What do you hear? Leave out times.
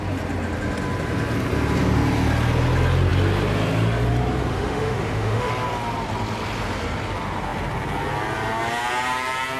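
Street traffic with motor vehicle engines running close by; a motorbike passes near.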